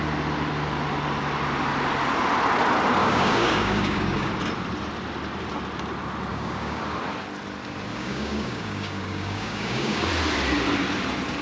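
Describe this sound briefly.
Mercedes 190E project car's engine running just after starting.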